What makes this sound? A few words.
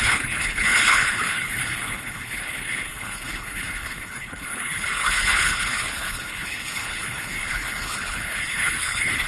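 snow carving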